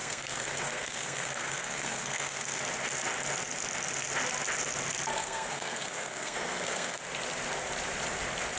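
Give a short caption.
Rain falling steadily on the ground and leaves, a dense patter of drops.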